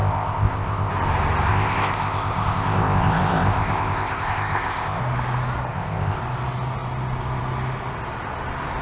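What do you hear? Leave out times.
Steady multi-lane interstate freeway traffic: a continuous rush of tyre and engine noise from cars passing below.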